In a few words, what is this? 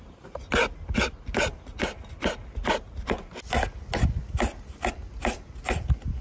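knocking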